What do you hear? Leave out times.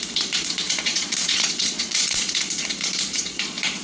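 Mustard seeds popping and crackling in hot coconut oil in an iron kadai, tempered with fennel seeds and dried red chillies.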